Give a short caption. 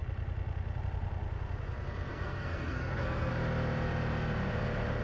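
Motorcycle engine running at road speed, heard from a camera on the windscreen together with wind and road noise.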